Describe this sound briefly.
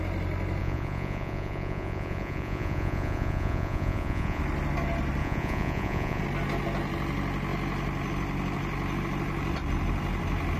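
Diesel engine of a Farmtrac tractor running steadily, powering a tractor-mounted hydraulic post driver.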